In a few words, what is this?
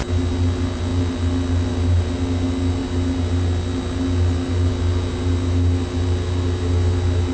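hum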